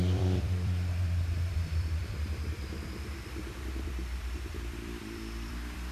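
A motor vehicle's engine rumbling nearby, deep and loud at first and slowly fading.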